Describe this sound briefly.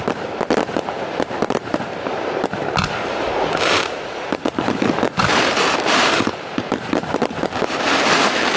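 Zena Turbofan fireworks cake firing its large-calibre shots in a fan, in repeated volleys of rapid shots with a rushing noise between volleys.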